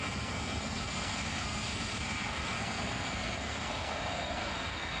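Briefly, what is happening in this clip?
Airbus A310-304's twin General Electric CF6-80C2 turbofan engines running as the airliner taxis and turns onto the runway.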